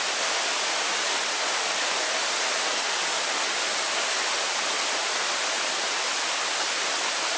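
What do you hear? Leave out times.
Steady, even hiss of a pool heard underwater by a camera lying on the pool floor, with a faint steady hum running under it.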